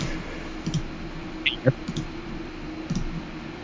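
Scattered faint clicks, about half a dozen over a few seconds, over a steady low hum.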